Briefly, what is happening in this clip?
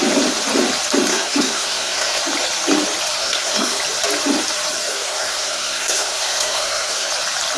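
Bitter gourd pieces deep-frying in hot oil in a steel kadai: a steady sizzle.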